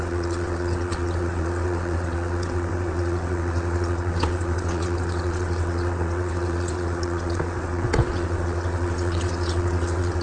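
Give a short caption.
Wooden spoon stirring broth and glass noodles in a ceramic bowl of bakso meatball soup, the liquid sloshing, with a few light knocks of the spoon against the bowl.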